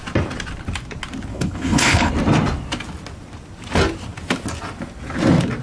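Plastic laptop chassis being handled and shifted on a wooden workbench: scattered clicks and taps, a brief rubbing rush about one and a half seconds in, and a sharp knock about three and a half seconds in, the loudest sound.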